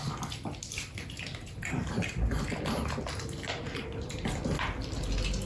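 A pug and a Pekingese eating dry kibble from their bowls: faint, scattered crunching and clicking of kibble against teeth and bowls.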